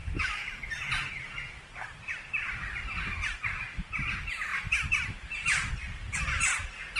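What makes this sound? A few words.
crow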